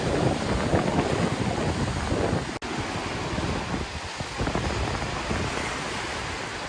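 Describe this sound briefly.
St. Louis River rapids in spring flood, swollen by snowmelt and storms, roaring steadily as the whitewater races over the rocks. Wind buffets the microphone, making uneven low surges.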